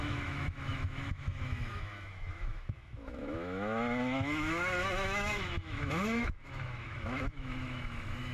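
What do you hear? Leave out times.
Motocross bike engine, heard from the rider's helmet camera, revving up hard and dropping again over and over as the rider accelerates, shifts and shuts off around a dirt track, with a rushing noise and occasional clatter under it.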